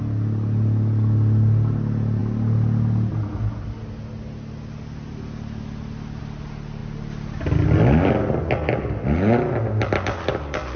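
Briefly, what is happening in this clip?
Volkswagen Golf R Mk7's turbocharged four-cylinder engine running with a steady low hum.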